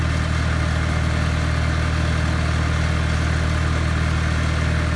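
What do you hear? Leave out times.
International Dresser TD8E crawler dozer's diesel engine starting up.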